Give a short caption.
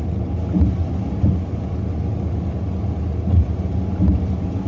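Steady low hum heard from inside a stationary car, with irregular dull thumps scattered through it.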